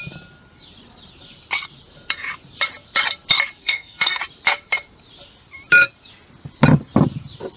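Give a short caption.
Frozen white cheese grated on a metal box grater: a faint, steady, fine rasping.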